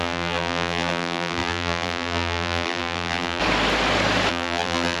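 Steady rushing water of a mountain stream or waterfall, loud and even throughout.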